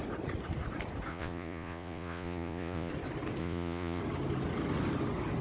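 Steady low rumble of street traffic, with wind buffeting the microphone and faint scattered ticks.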